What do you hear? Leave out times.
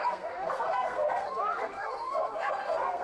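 A pack of sled dogs whining and yelping all at once: a dense, unbroken chorus of many short rising and falling cries.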